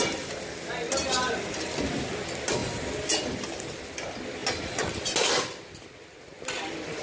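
Metal ladles scraping and clanking against iron karahi woks over wood fires, with dumba (fat-tailed sheep) meat sizzling and frying in them. Sharp clinks come every second or so, and there is one loud short rush of noise about five seconds in.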